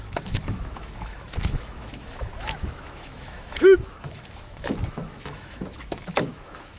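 Outrigger canoe being paddled by its crew: paddle blades catching and pulling through the water about once a second, with splashes and knocks against the hull. About four seconds in there is a short, loud shouted call from one of the paddlers.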